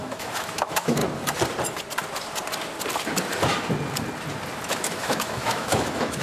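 Irregular sharp knocks and clatter, several a second, over a busy background.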